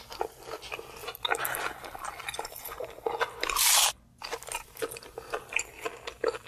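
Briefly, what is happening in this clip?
Close-up chewing and crunching of McDonald's chicken nuggets: many small wet clicks of chewing.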